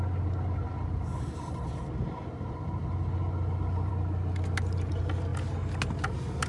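Steady low machine hum, with a run of sharp clicks and knocks in the last couple of seconds as a freshly caught pompano goes into a plastic bucket with the metal jig still in its mouth.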